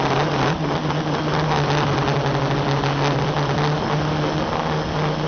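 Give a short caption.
Four Multistar 2212 920kv brushless motors of a 450 quadcopter spinning 10x4.5 props in hover, heard very close from a camera mounted on the frame. It is a loud, steady drone whose upper tones waver slightly up and down as the throttle is adjusted.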